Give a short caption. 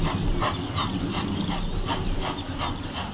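LNER B1 class 4-6-0 steam locomotive No. 61341 working its train up the grade: an even rhythm of exhaust beats over a low rumble.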